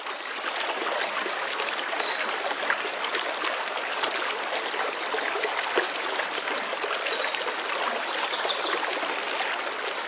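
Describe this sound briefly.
A river flowing over rocks: a steady rushing hiss of water.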